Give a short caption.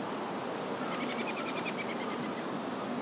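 Outdoor ambience.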